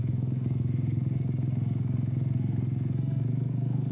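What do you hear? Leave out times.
Motorcycle engine running while riding, a loud low hum with a rough, uneven texture.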